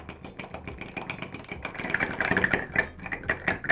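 Bar spoon stirring large ice cubes in a cut-glass rocks glass: a rapid, continuous clinking and rattling of ice against glass and spoon, louder in the second half.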